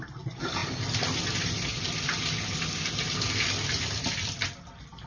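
Water gushing from a bathtub spout as a Moen single-handle tub/shower valve with a new 1222 cartridge is opened, then cutting off abruptly near the end when the handle is closed: the valve now shuts the water off, the fault that it would not stop running cured.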